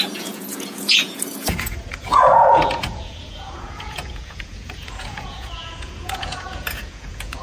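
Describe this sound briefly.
Computer parts being handled and fitted into a steel PC tower case: scattered clicks, taps and rattles of metal and plastic.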